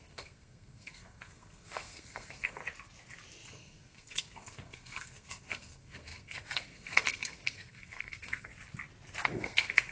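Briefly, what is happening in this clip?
Dog eating from a plastic slow-feeder bowl.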